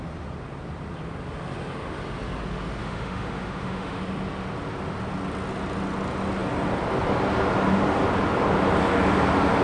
Wenhua Rd., West Dist., Chiayi City - Traffic sound
Next to the railway track, Traffic sound, bird sound, The train runs through
Zoom H2n MS+XY + Spatial audio